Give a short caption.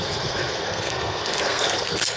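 Water lapping and splashing against an inflatable lilo, heard from right at the water's surface.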